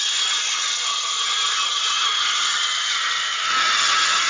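Circular saw cutting through a wooden board, running steadily with a high whine and stopping abruptly at the end of the cut.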